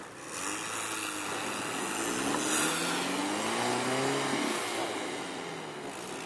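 Chevrolet Niva's engine revving hard with its wheels spinning in deep snow as it is towed on a rope and pushed out. The revs climb over about two seconds and drop back about four and a half seconds in.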